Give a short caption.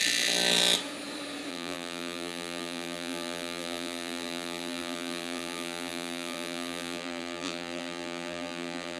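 AC TIG welding arc on 16-gauge aluminum tube, buzzing steadily at around 130 amps.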